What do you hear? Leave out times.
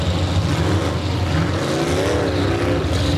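Several demolition-derby car engines running and revving at once, their pitch rising and falling over and over.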